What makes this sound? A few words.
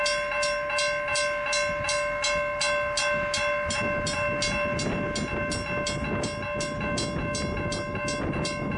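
crossing bell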